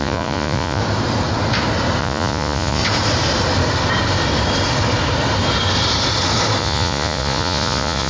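Standing steam tank locomotive with steam hissing steadily, the hiss growing stronger about five and a half seconds in. Two short sharp clicks early on.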